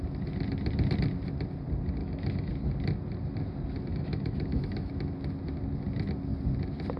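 Diesel railcar running along the line, heard from inside the passenger cabin: a steady low rumble of engine and wheels with a steady hum and a few light clicks.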